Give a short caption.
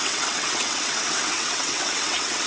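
Water trickling and running steadily.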